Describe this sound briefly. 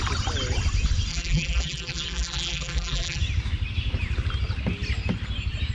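Frogs croaking in chorus.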